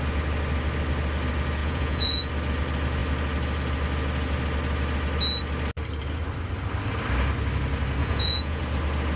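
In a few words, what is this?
bus engine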